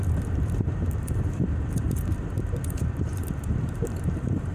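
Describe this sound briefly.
A vehicle driving over a gravel lot, heard from inside the cab: a steady low rumble with a continuous crackle of tyres on loose gravel.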